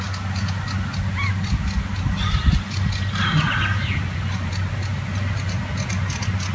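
Tractor and round baler working in the distance, a steady low drone, with gulls calling overhead in short squealing calls, most of them bunched around the middle. A low thump about two seconds in.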